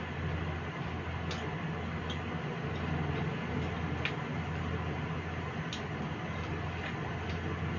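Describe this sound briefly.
A low, steady rumbling hum that throbs unevenly. A few sharp crunches of a crisp vegetable snack being chewed stand out over it now and then.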